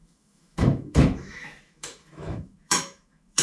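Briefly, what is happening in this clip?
Steel parts of a Ballard Super Jack mower jack clanking and knocking as its handle and carriage bolts are fitted by hand.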